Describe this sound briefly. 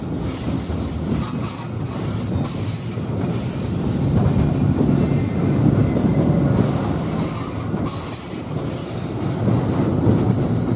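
Container freight train's wagons rolling past close by: a continuous rumble of steel wheels on the rails with repeated clicks as the wheels cross rail joints, swelling and easing as the wagons go by.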